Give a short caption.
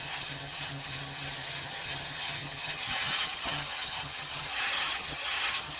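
An electric angle grinder with a flap disc grinds the steel head of an axe, giving a continuous rough, hissing abrasion. The motor hums steadily underneath. The pitch and texture shift a little as the disc is moved across the metal and eased off it.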